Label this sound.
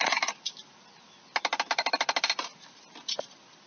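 hammer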